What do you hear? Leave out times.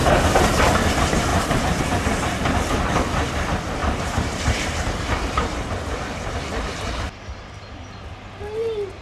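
Steam-hauled train going by: steam and exhaust noise with the clatter of wheels over rail joints, slowly fading.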